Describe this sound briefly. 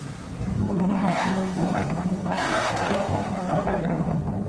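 A 2015 Ford Mustang GT's 5.0-litre V8 exhaust, first running low and steady.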